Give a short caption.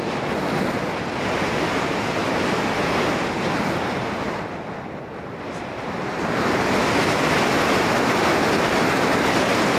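Airflow rushing over the onboard camera's microphone on a Volantex Phoenix 1600 RC glider in flight.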